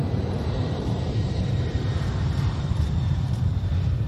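Boeing 747's four jet engines at takeoff thrust: a deep, steady rumble with a faint high whine above it.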